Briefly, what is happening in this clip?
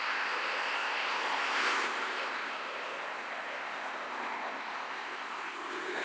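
City street traffic noise: a steady hiss of traffic with two vehicles passing.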